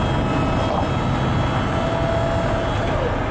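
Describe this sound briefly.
Heavy truck's diesel engine running under way with road and wind noise, heard from outside the cab: a steady hum with a thin whine above it.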